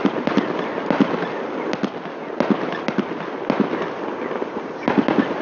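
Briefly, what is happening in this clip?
Aerial fireworks going off in quick succession.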